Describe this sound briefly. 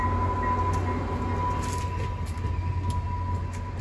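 Commuter train pulling into a station and rolling close past, with a strong steady low diesel hum throughout.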